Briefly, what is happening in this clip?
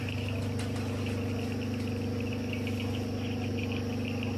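A steady low mechanical hum, like a running motor or engine, under birds chirping outdoors.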